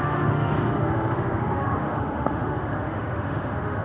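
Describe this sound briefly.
Motorcycle engine running at low speed with a steady low hum, under road and traffic noise as the bike rolls along.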